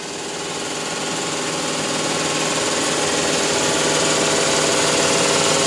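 Sheepskin shearing machine running: its motor and rollers build up over the first couple of seconds, then run steadily with a humming drone.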